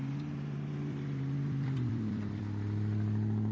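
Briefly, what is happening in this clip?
Off-road 4x4's engine running at fairly steady revs under load as it pushes through a muddy trench.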